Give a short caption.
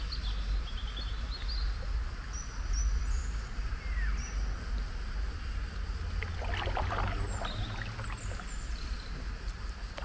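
Kayak paddles dipping and swishing through river water.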